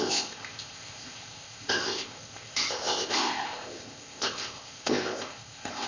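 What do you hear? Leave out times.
Metal spoon clinking and scraping against a large metal cooking pot as boiled chickpeas are stirred into frying masala, over a faint steady sizzle.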